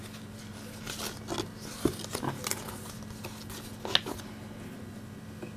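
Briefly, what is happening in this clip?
Handling noise of a paperback road atlas: scattered clicks and crinkles of its cover and pages as it is lifted and held up.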